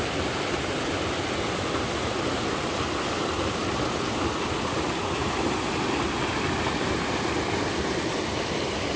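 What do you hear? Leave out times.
Small five-tier waterfall in a mountain stream, water rushing steadily over and between boulders with an even, unbroken sound.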